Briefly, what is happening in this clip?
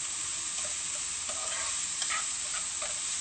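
Food sizzling steadily in a frying pan on medium heat while it is stirred with a spoon, with small scrapes against the pan.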